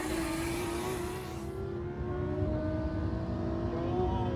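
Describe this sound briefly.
Lamborghini Huracán's naturally aspirated V10 with a modified loud exhaust, heard from inside the cabin, pulling hard in a high gear, its pitch climbing slowly as speed builds.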